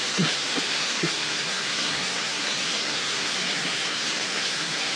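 Steady, even hiss of outdoor background noise, with two faint short knocks about half a second and a second and a quarter in.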